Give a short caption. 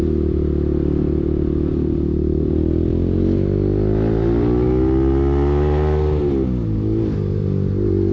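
Bajaj Pulsar 200NS single-cylinder engine, breathing through an aftermarket full-system exhaust, on the move: it climbs in pitch as the revs rise and drops back at each gear change, several times over.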